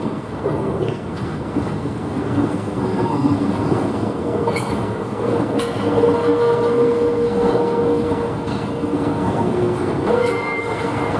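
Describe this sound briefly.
Freight train of loaded flat wagons rolling steadily past, its wheels running on the rails. Thin high squeals from the wheels come and go over the rumble.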